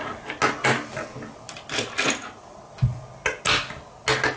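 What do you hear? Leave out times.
Irregular plastic clicks and taps of K'nex connectors and rods being fitted together and knocked against a wooden table, with a few sharper snaps standing out.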